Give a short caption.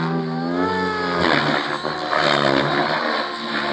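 JR Propo Forza 700 electric RC helicopter flying 3D aerobatics.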